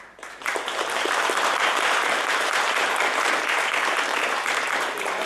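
Applause from the audience and the cast on stage, breaking out sharply under a second in and holding as a dense, steady clapping.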